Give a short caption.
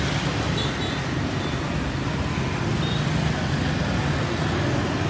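Street traffic noise: motorbike engines running as scooters pass close by, a steady low rumble throughout.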